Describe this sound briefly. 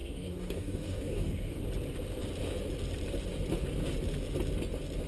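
Jeep Wrangler heard from inside the cab while crawling over a rough dirt trail: a steady low engine sound with irregular rattles and knocks from the body and suspension.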